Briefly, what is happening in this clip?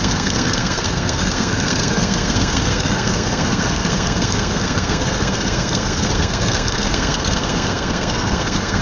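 Steady rushing noise of storm wind and rain.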